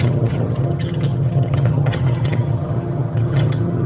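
Light clicks and taps of a plastic string-trimmer head being handled and taken off the trimmer shaft, with a couple of sharper taps near the end, over a steady low hum.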